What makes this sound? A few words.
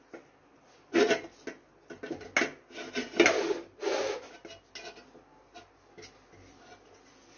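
spatula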